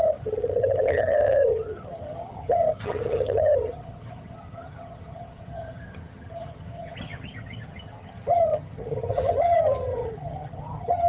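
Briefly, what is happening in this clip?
Puter (collared dove) cooing.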